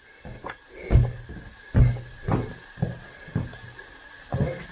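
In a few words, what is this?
footsteps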